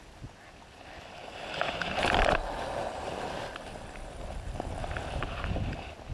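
A spinning rod being cast: a sharp swish about two seconds in, followed by rustling and handling noise.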